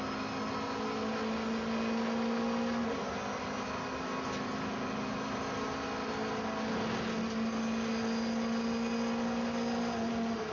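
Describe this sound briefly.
Renault Clio Cup race car's four-cylinder engine running hard at high revs, heard from inside the cabin.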